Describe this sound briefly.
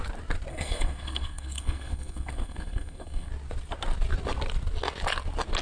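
Metal fork clinking and scraping against a ceramic plate while twirling chow mein, in many irregular sharp clicks, with chewing and mouth sounds between them.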